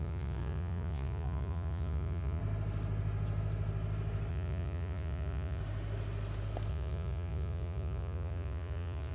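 Tractor engine idling steadily, a low even hum, with a few faint clicks over it.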